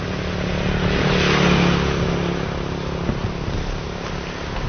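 A motor vehicle's engine running close by. It swells to its loudest about one and a half to two seconds in as it passes, with a rising hiss, then fades away.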